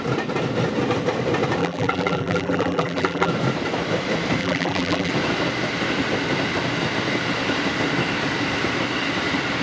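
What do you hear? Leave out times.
Electric trains running past on the tracks, including a JR West 281 series Haruka limited express.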